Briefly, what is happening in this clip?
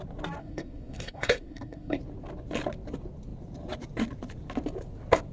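Handling noise from a plastic electric hot pot body being turned and its internal wiring pushed into place by hand: irregular clicks, taps and light scraping on the plastic housing, with a few sharper knocks.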